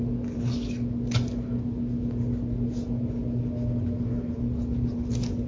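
Soft rustles and light taps of cardstock pieces being handled and pressed onto card fronts, a few short ones spread out, over a steady low hum.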